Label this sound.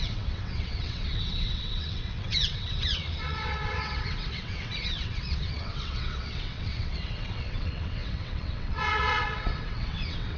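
vehicle horn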